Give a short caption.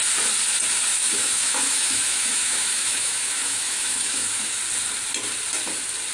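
Rice sizzling in hot oil with peanuts and onion in a non-stick frying pan as it is stirred in. The hiss is loudest just after the rice goes in and slowly dies down, with a few sharp clicks of the wooden spatula against the pan.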